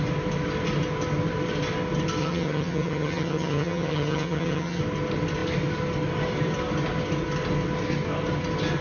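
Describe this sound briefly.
1904 lathe running with a four-jaw chuck spinning: a steady mechanical hum and rattle from its drive and gearing, with a few sharp clicks.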